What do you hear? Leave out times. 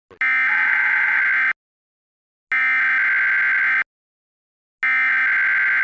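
Emergency Alert System alert opening.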